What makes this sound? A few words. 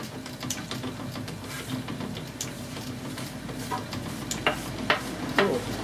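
shovel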